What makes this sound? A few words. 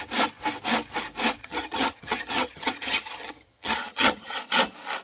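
hand saw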